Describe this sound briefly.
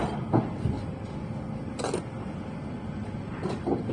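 Irregular knocks and taps of bricklaying work, bricks and tools knocking against the brickwork and scaffold. About a dozen sharp knocks come unevenly spaced.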